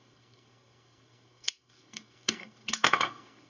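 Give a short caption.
Handwork with a small piece of stiff fabric.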